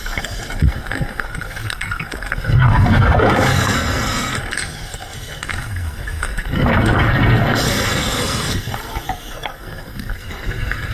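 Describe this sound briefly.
Scuba diver breathing through a regulator underwater.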